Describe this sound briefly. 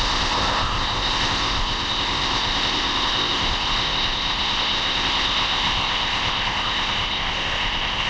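Category 1 flame-jet firework (stadium-torch type) burning with a loud, steady hissing rush of flame. The hiss slowly drops in pitch as it burns.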